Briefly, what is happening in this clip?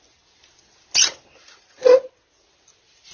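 Irregular sharp clicks and clanks, about a dozen, of pliers and cutters working at a pool pump motor's stator, cutting and pulling out the old copper winding before rewinding.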